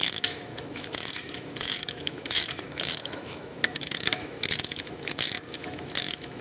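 Hand ratchet wrench clicking in short strokes as it turns the push-off screws of a B-Loc keyless bushing a quarter turn at a time, pushing the hub's inner pieces off the shaft. The runs of clicks come in irregular spurts of under a second each.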